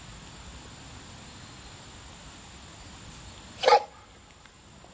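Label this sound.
dog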